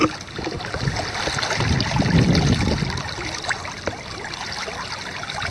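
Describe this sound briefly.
River water running and sloshing around a hand holding a brown trout in the shallow current.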